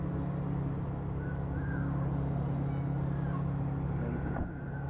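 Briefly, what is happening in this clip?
A steady low mechanical hum.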